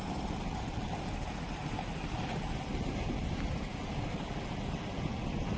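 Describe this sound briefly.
Heavy container truck's diesel engine running at low speed as the lorry crawls over a potholed road, mixed with steady wind noise on the microphone.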